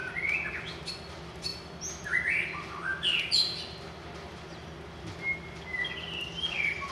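White-rumped shama singing: varied whistled phrases of rising and falling notes, with a break of about a second halfway through before it sings again.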